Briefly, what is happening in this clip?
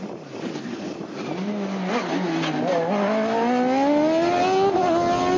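Open-wheel single-seater race car engine passing and pulling away.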